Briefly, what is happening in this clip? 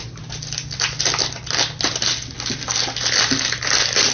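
Plastic foil wrapper of a 2018 Bowman baseball jumbo pack crinkling and tearing as it is opened, with the cards being handled and flipped through; an irregular crackling that goes on and off throughout.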